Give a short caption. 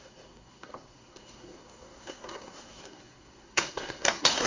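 Scattered light clicks and knocks of handling.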